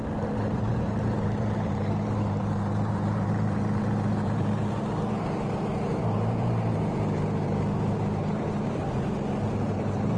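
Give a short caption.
Three motorcycles heard in turn, each running at speed. First a Harley-Davidson Nightster 1200 V-twin with Cycle Shack mufflers.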